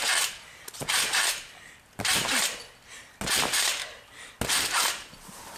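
A trick scooter bouncing on a trampoline, a sharp clattering hit about every second and a quarter as rider and scooter land on the mat, each with a metallic rattle that dies away.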